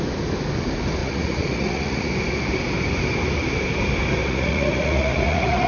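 Singapore MRT Downtown Line train running, heard from inside the carriage: a steady rumble with a steady high tone over it. About four seconds in, the traction motor whine starts to rise in pitch as the train picks up speed.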